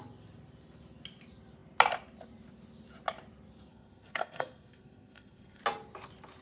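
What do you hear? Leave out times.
Metal tools and parts being handled on a workbench.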